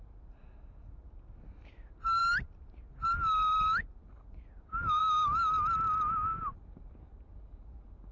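A person whistling three loud notes close to the microphone, likely calling the puppy: two short ones that each sweep upward at the end, then a longer wavering one.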